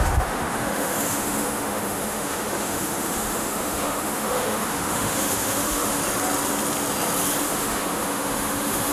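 Steady buzzing hum of an induction hob and its cooling fan, with a fish fillet frying softly in oil in a stainless steel pan. A short low knock right at the start.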